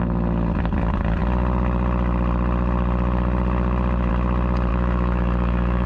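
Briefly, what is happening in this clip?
A 2012 Mazdaspeed3's turbocharged 2.3-litre four-cylinder, fitted with a full 3-inch exhaust, idling just after starting.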